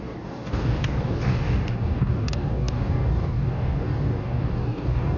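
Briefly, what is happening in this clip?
Car driving in city traffic, heard from inside the cabin.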